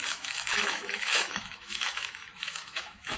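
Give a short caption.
Trading-card pack wrappers crinkling and tearing as packs of football cards are ripped open.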